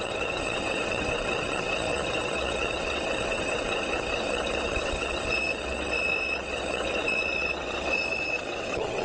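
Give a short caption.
1/12-scale RC JCB backhoe loader's simulated diesel engine running steadily.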